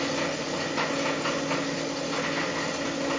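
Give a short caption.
SEM Model 2-SSD solid-state drive disintegrator running in its timed shutdown, the cutter spinning on with no new material fed in to finish off residual thumb-drive pieces in the cutting chamber. A steady machine hum with a fine, continuous crackle of small ticks.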